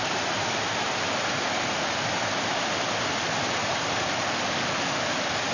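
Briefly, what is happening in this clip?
Waterfall: water spilling over a wide, tiered cascade of many small falls into pools, a loud, steady rushing without let-up.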